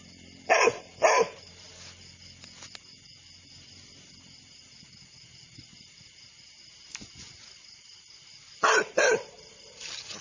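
A dog barking in short pairs: two barks about half a second in, then two more about eight and a half seconds in.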